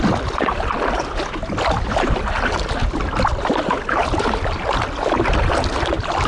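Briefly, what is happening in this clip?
Water splashing and lapping against a sea kayak's hull as it moves over calm sea, many small splashes and trickles over a low wind rumble on the microphone.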